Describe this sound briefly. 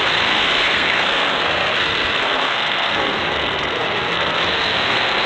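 Loud, steady rush of air over an onboard camera on a radio-controlled model airplane in flight.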